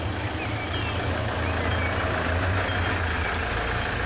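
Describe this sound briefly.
Road vehicles idling in the queue at a level crossing while the crossing's classic warning bell rings on steadily.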